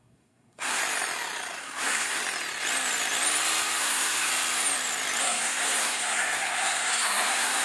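Makita rotary hammer drill's electric motor starting about half a second in and running loud, its speed rising and falling several times.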